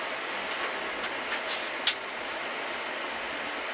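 Steady whir of rack servers' cooling fans, with a few clicks and one sharp metallic click about two seconds in as the IBM x3650 server is slid out of the rack on its rails.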